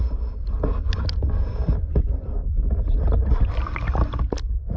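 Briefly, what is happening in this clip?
Muffled underwater rumble and water sloshing, picked up by a camera held submerged in a pond, with scattered clicks and knocks against the housing.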